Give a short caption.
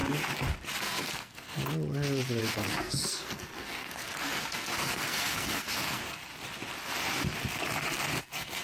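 Plastic bubble wrap crinkling and rustling as it is handled and pulled about inside a cardboard box, in bouts with short pauses.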